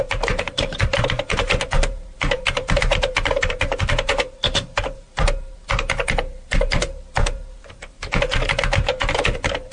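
Computer keyboard typing: quick runs of key clicks broken by short pauses, the longest about seven and a half seconds in, over a faint steady hum.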